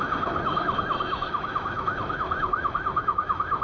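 Police siren sounding in a fast yelp, its tone sweeping rapidly up and down about six or seven times a second, over low vehicle rumble.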